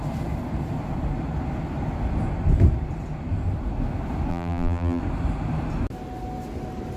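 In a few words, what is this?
train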